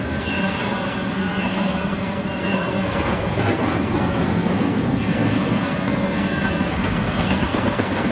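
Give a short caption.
Double-stack intermodal freight train's well cars rolling past: a steady rumble and clatter of steel wheels on rail, with thin high wheel squeals coming and going.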